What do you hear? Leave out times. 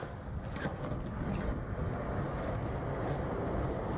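Skateboard wheels rolling steadily over smooth concrete.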